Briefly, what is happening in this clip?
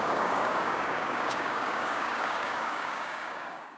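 Manx Electric Railway electric tram and its trailer running along the track.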